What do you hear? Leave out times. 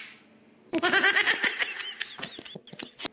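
Yu-Gi-Oh trading cards handled at a table.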